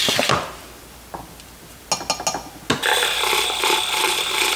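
A few light taps and clicks, then a battery-powered handheld milk frother running steadily in a glass of greens powder drink from about three seconds in.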